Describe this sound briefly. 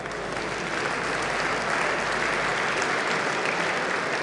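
Audience applauding.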